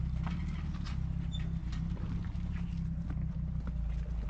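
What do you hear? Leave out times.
Jeep Cherokee XJ's engine running at low revs as it crawls over rocks, a steady low rumble that shifts a little with the throttle, with scattered knocks and crunches from tyres on the rocks.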